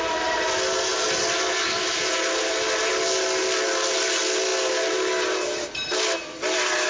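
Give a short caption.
A train whistle sounds a long, held multi-note chord as CP 2816, a 4-6-4 Hudson steam locomotive, approaches.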